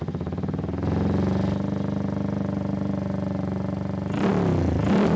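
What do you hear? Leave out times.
Suzuki Shogun R110's single-cylinder four-stroke engine, breathing through an aftermarket Andy Speed exhaust, idles steadily.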